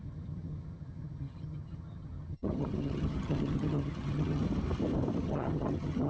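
Road and wind noise from a moving vehicle rumbling on a phone microphone. It cuts out abruptly about two seconds in, then comes back louder and gustier.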